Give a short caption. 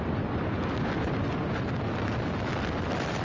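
Controlled building demolitions: a loud, continuous rumbling roar of collapsing structures and falling debris, mixed with wind noise on the microphone.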